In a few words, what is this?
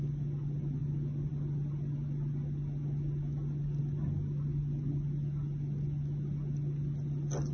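hum, budgerigar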